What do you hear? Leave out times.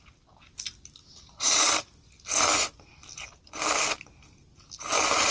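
Close-miked eating of noodles in spicy soup.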